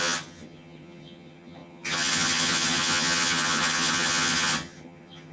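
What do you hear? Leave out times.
Electric arc welding on steel.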